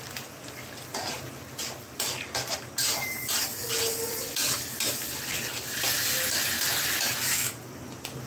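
Metal spatula stirring a thick curry with potato pieces in a black wok, scraping and clinking against the pan with a run of sharp knocks, the loudest about halfway through. The stirring dies away near the end.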